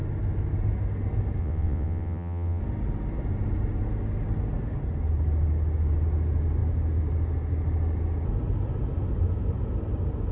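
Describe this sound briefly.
Box truck's diesel engine and tyre noise heard from inside the cab at highway speed: a steady low drone.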